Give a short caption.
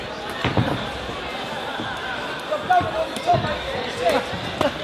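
Shouting voices from ringside during a live boxing bout, in a large hall. Several sharp thuds from the ring come through.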